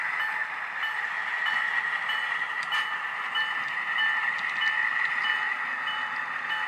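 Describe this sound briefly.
Soundtraxx Tsunami sound decoder in an Atlas HO-scale ALCO C424 playing its diesel engine sound through the locomotive's small speaker as it runs, mixed with the model's wheels on the track.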